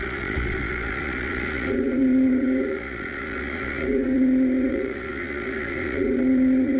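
CLX 350 CNC lathe's driven tool unit milling a hexagon axially in 1.2343 tool steel with a HAIMER Duo-Lock end mill, under a steady machine hum. From about one and a half seconds in, a louder stretch with a steady tone comes roughly every two seconds, about a second each.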